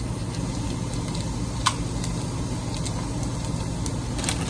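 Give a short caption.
Slices of luncheon loaf frying in a pan: a faint, steady sizzle, with a few light clicks and knocks scattered through.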